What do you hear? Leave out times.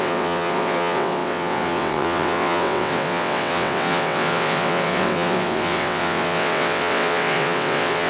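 Small fishing boat's outboard motor running under way, a steady engine drone over water and wind noise on the microphone.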